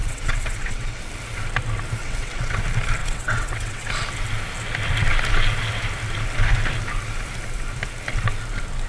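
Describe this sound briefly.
Trek Fuel EX 8 mountain bike riding fast down a rough dirt trail: wind rumbling on the camera microphone, crackling tyre and trail noise, and frequent clicks and rattles from the bike.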